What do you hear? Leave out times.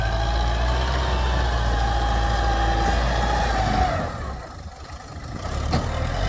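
Tractor engine running under load as the tractor pushes soil with a front dozer blade.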